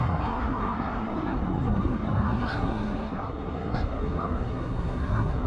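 A flock of Canada geese honking, many short calls overlapping one another, over a steady low rumble.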